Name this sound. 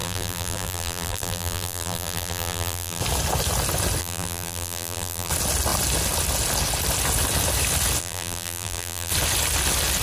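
frying oil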